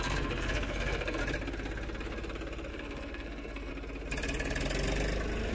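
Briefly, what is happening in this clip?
Eicher 333 tractor's diesel engine running while the tractor is driven.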